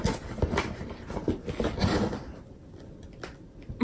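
Scissors snipping and scraping at a cardboard box's tape and packaging, with scattered clicks and rustles, then a brief lull. A short vocal sound comes near the end.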